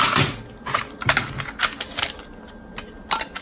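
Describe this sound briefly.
Plastic CD jewel case being opened and the disc prised off its centre hub: a series of sharp plastic clicks and clacks.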